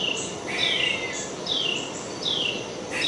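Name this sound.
animal call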